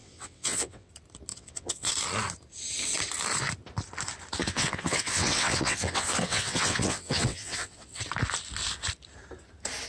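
Cardboard cases being handled on wire shelving: irregular scrapes, rustles and knocks of cardboard being shifted and opened, sparse at first and busier from about two seconds in.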